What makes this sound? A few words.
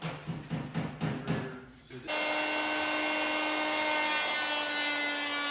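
electric planer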